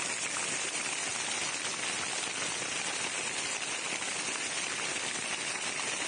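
Hail falling hard on a wet paved road and brick pavers: a steady, dense crackle of countless small impacts.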